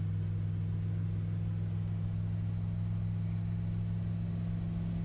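6.5-litre turbo diesel pickup cruising at highway speed in overdrive, heard from inside the cab: a steady, even, low drone of engine and road noise with no change in throttle.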